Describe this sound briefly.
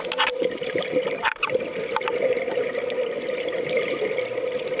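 Underwater sound of a scuba diver breathing through a regulator.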